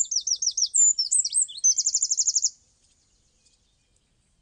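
A songbird singing: a run of quick high notes that each slide downward, a few varied notes, then a fast, even trill, ending about three seconds in.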